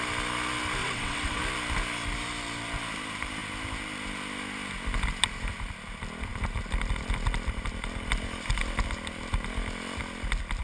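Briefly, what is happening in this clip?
2001 Yamaha YZ426F four-stroke single-cylinder dirt bike engine running while ridden, heard from a helmet-mounted camera.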